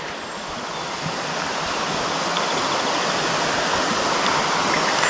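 Steady rush of a trout stream's flowing water, an even hiss that grows slowly louder.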